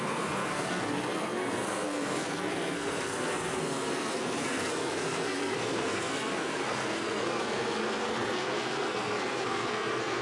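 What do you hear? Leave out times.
IMCA Stock Car V8 engines at racing speed on a dirt oval: a loud, continuous drone of several engines at once, their notes overlapping and rising and falling.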